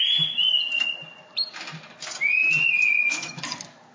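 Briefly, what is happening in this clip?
Pet canaries in a wire cage: scattered sharp clicks and taps as the birds hop about the perch and wire.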